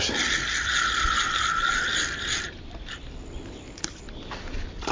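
Spinning reel on a picker rod ratcheting steadily while a hooked crucian carp is played, stopping about two and a half seconds in; faint clicks follow.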